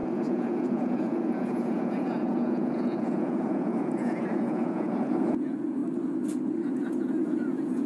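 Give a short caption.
Steady in-flight cabin noise of a Ryanair Boeing 737-800 jet airliner: a constant drone of engines and airflow.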